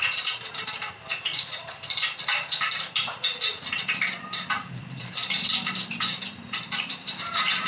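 Hands coating chicken pieces in a bowl of flour: irregular dry scratching and rubbing strokes. A low hum joins in from about halfway through.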